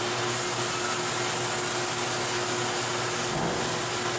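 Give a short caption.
Sawmill shop machinery running with a steady drone, hum and hiss.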